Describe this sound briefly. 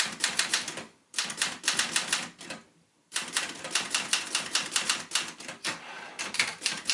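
1972 Facit T2 manual office typewriter being typed on steadily: rapid clacking of keys and typebars striking the platen, broken by a few short pauses.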